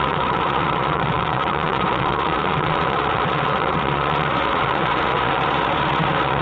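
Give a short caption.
A single-cylinder four-stroke trail motorcycle engine running steadily, loud and close, while riding a rough track.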